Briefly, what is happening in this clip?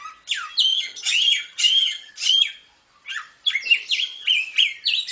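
Samyong songbird singing gacor in fast 'tembak' style.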